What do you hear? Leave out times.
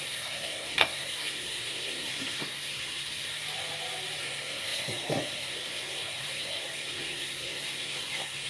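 Papaya leaves and anchovies sizzling steadily in a hot pan.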